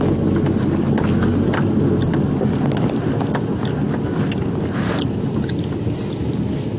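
2010 Subaru Forester driving slowly across a stubble field, heard from inside the cabin: a low steady hum with many small crackles and ticks scattered through it.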